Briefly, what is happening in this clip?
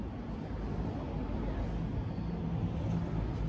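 A motor vehicle's engine running with a steady hum under low rumbling noise.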